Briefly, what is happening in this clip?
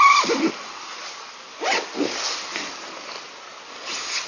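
Tent door zipper pulled in three short runs, each a brief rasp that rises and falls in pitch.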